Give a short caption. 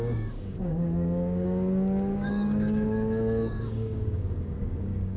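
Race car engine heard from inside the cabin, accelerating hard on track.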